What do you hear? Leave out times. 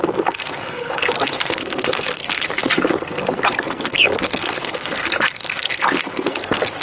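A tubful of ducklings peeping constantly as they paddle and dabble in shallow water, with continuous light splashing.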